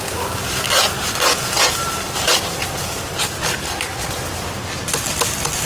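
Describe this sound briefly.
Large knife chopping into the husk of a young green coconut resting on a wooden stump.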